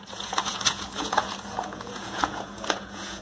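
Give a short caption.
Paper notebook pages being turned by hand, the sheets rustling and crinkling in a run of irregular rustles.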